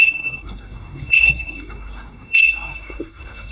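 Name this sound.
metal detector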